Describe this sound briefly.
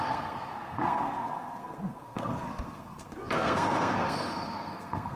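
Racquetball being struck and rebounding off the walls of a glass-walled court during a rally.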